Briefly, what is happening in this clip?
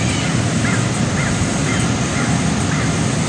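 Crows cawing faintly, a string of short calls.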